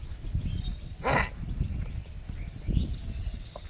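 A pair of bullocks pulling a wooden plough through dry, cloddy soil: a steady low rumble, with one short, breathy sound about a second in.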